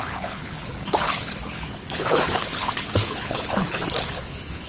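A hooked snakehead thrashing at the surface near the bank while being reeled in, giving several irregular splashes.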